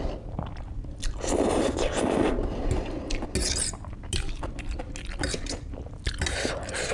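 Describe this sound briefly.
Close-up eating sounds: crunching on raw onion and chewing Maggi noodles, with a metal fork clinking and scraping on a steel plate.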